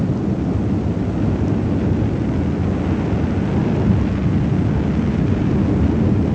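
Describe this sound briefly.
Volcanic gas escaping from cracks and holes above a basaltic lava tube, a loud, steady, deep rushing noise.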